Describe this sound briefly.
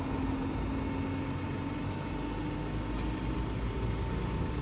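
Single-deck bus engine idling steadily while the bus stands parked, with cars passing on the road alongside.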